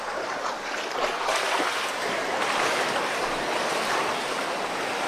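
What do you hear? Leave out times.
Ocean surf washing over the shallows.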